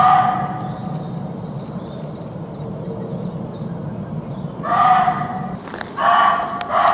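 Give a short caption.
Muntjac deer barking.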